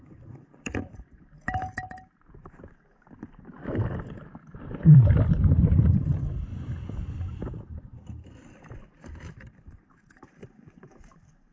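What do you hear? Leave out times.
Underwater sound of a scuba diver.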